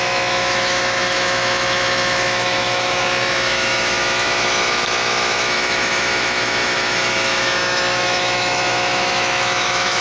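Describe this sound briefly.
Aquarium pump humming steadily.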